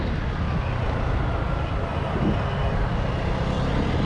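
Revolt Volta RS7 scooter's 125cc GY6-type single-cylinder four-stroke engine running while riding at low speed, under a steady rumble of road and wind noise on the helmet-mounted microphone.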